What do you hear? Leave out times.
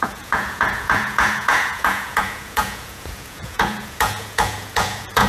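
Hammer lightly tapping a plastic piece into its hole in a VW Golf Mk4 rear axle beam until it sits flush.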